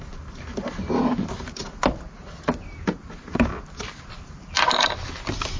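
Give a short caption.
Hard plastic engine-bay cover and airbox parts being unclipped and handled by hand: a string of light clicks and knocks.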